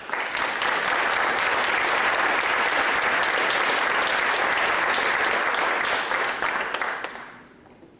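An audience applauding, steady for about seven seconds and then dying away.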